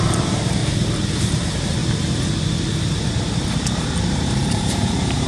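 Steady outdoor background rumble and hiss, with no distinct event.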